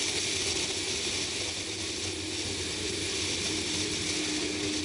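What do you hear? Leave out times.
A 2004 Ford Explorer V8 cruising at road speed, heard from a camera mounted on the outside of the vehicle: steady wind and road noise with a faint hum that drifts slightly in pitch.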